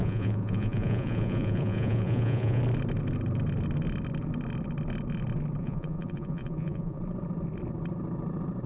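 BMW G310GS's 313 cc single-cylinder engine running steadily under way; about two and a half seconds in its note drops and it gets quieter, with scattered clicks over it.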